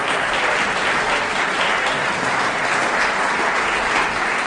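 Audience applauding steadily: many hands clapping in a dense, even wash.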